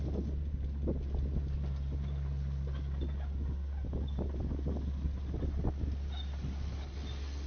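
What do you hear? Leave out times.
Doosan DX55E mini excavator's diesel engine running steadily while the upper structure swings and the boom and arm move, with irregular knocks and clanks from the working machine.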